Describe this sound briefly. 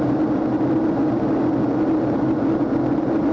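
Jet engine and airflow noise inside the cabin of a Boeing 767-300ER airliner climbing out after take-off: a loud, steady drone with a strong low hum.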